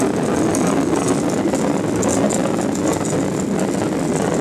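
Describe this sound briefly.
Steady cabin noise inside a Ryanair Boeing 737-800 climbing out after takeoff: an even rush of airflow and the hum of its CFM56 turbofan engines.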